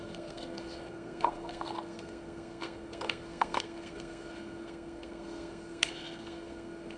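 Small resin model parts on their casting blocks clicking and tapping as they are picked up and set down on a cutting mat, with a sharper click about five and a half seconds in, over a steady low hum.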